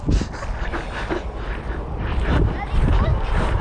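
Wind rumbling on the microphone, with faint voices in the background. No motor is running.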